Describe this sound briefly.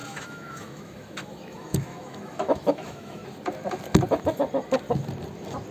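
Aseel chickens clucking.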